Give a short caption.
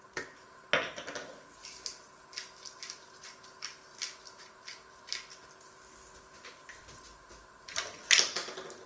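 Scattered light taps, clicks and knocks of hands handling food, utensils and a shaker on wooden cutting boards while sandwiches are assembled.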